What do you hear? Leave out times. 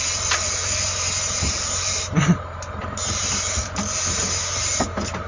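A steady low hum of the fishing boat's machinery.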